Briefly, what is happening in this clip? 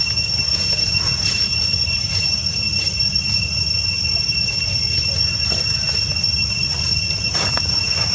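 Steady, high-pitched insect chorus droning at two pitches, with a few faint short chirps or clicks.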